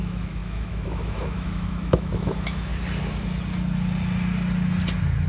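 A few sharp metallic clicks and knocks from a break-barrel air rifle being handled, the sharpest about two seconds in. A steady low hum runs underneath.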